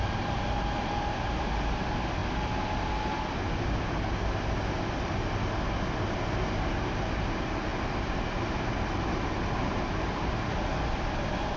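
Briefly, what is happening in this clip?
Electric commuter train running, heard from inside the car.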